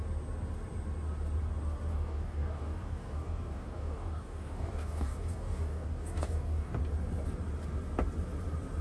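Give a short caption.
Steady low rumble of a Boeing 777's cabin noise, heard inside the aircraft lavatory.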